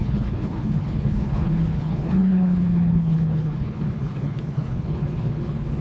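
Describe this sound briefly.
A Ferrari's engine heard from inside the car on a race track.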